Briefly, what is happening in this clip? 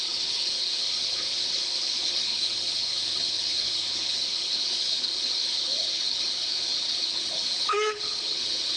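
Steam hissing steadily from an Austerity 0-6-0 saddle tank steam locomotive standing in steam.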